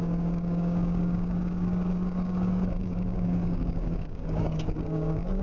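A Seat Ibiza 16V rally car's engine, heard from inside the cabin, holds a steady note at speed over tyre and road noise. The note wavers a little past the halfway point, and a few short knocks come about four and a half seconds in.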